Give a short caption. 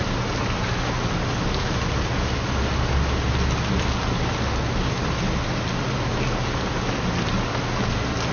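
Steady rain falling on shallow water, a dense patter of drops splashing on the surface.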